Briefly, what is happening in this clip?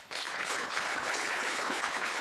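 Audience applauding.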